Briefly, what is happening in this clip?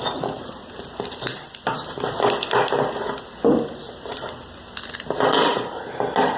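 Small wire cutters squeezing and snipping at the braided steel strands of a vinyl-covered Kryptonite cable bike lock, making irregular metallic clicks and crunches as the jaws bite and are worked around the cable.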